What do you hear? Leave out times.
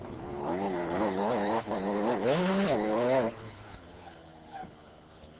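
Mini enduro dirt bike engine revving hard and backing off over and over, its pitch climbing and dropping as the rider accelerates and shifts. It is heard close up from the rider's helmet.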